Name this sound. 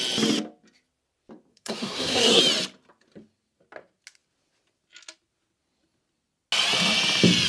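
cordless drill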